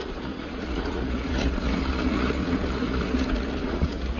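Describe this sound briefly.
Cross-country mountain bike riding along a dirt singletrack: steady rolling tyre and trail noise, with frequent small clicks and rattles from the bike over the rough ground.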